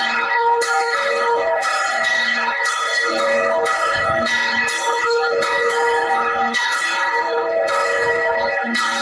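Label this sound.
church bell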